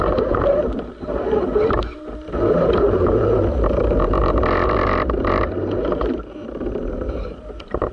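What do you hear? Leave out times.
Radio-controlled rock crawler driving through a shallow creek, heard from its own onboard camera: the electric motor and drivetrain whine along with splashing water, and the sound drops away briefly several times.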